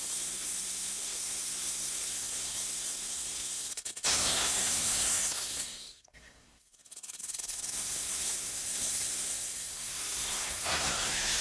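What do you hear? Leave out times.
Rattlesnake shaking its tail rattle: a continuous dry, high buzz.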